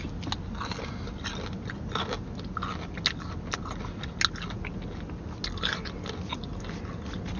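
Close-up chewing of a breaded fried chicken gizzard: irregular crunchy clicks and crackles as the tough piece is worked in the mouth, over a low steady background hum.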